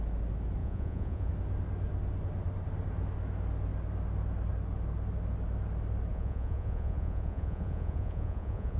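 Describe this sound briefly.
Scania R520 truck driving.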